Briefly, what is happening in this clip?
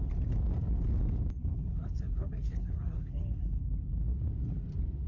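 Car interior road and engine noise while driving.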